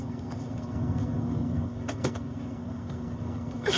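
Truck engine running, heard inside the cab: a steady low rumble with a constant hum.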